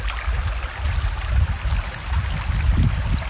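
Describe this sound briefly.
Shallow stream running over a stony bed.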